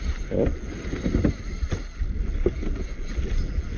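Wind buffeting the microphone in gusts, over the sound of water moving around a small outrigger boat.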